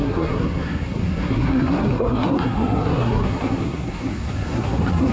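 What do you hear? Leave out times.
Mountain bike riding fast down a dry dirt trail: tyres rolling over hard-packed dirt and gravel, under heavy wind on the microphone that swells and eases with speed.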